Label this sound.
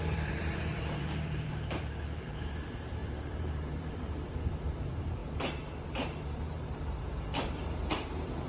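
train wheels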